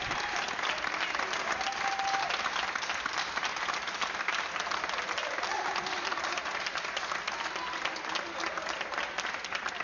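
Audience applauding: dense, steady clapping with a few voices mixed in.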